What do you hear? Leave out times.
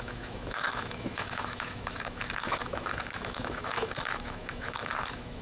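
Kitten scrabbling in a cardboard box tunnel: an irregular string of sharp scratches, taps and rustles of claws and paws on cardboard.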